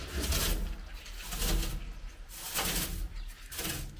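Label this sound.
broom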